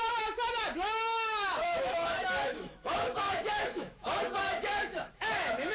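A woman praying aloud in a loud, impassioned voice, with drawn-out shouted phrases. One long cry rises and falls about half a second in, followed by shorter, choppier bursts.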